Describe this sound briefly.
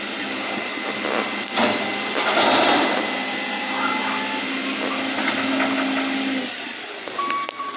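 Garbage truck working a bin lift.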